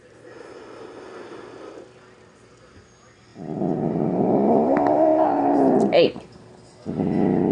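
Domestic cat growling: a faint low growl, then a long, louder growl that rises and falls in pitch for about two and a half seconds, and another beginning near the end. An agitated, frightened cat protesting while her claws are clipped.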